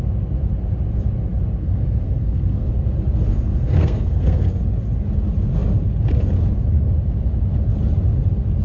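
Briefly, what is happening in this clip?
Inside a route bus on the move: steady low engine and road rumble.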